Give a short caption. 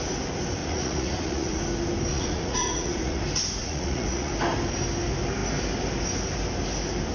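Steady machinery noise: a low rumble with a hiss over it, a faint whine that comes and goes, and a few sharp clicks scattered through it.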